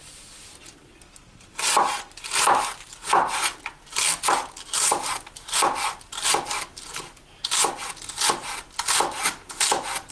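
Chef's knife finely shredding a head of cabbage on a wooden cutting board: a steady run of knife strokes, each slicing through the leaves and knocking on the board, starting about one and a half seconds in.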